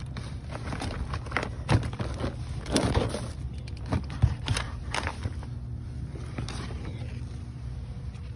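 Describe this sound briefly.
Plastic bags crinkling and cardboard and boxed goods scraping and knocking as hands rummage through trash in a dumpster, in irregular bursts over a steady low hum.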